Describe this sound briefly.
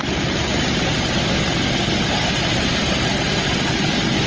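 The four Wright R-1820 Cyclone radial engines of a Boeing B-17G Flying Fortress running steadily at low power, as at idle, with no change in pitch or level.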